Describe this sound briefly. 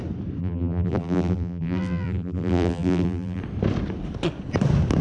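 Consumer fireworks going off: a dense, irregular run of sharp bangs and crackling pops.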